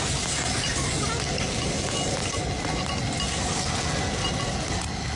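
Food frying in a metal pot over a wood fire: a steady sizzle as a ladle stirs it, with scattered sharp clicks in the first few seconds.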